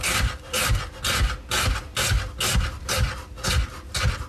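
Kitchen knife slicing a red onion into thin strips on a wooden cutting board: steady strokes about two a second, each cutting through the onion and knocking on the board.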